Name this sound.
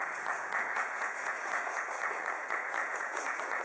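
audience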